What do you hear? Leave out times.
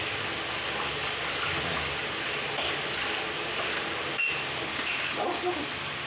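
Meat frying in a pan with a steady sizzle. Several sharp clinks and knocks of a utensil and bottle against the pan.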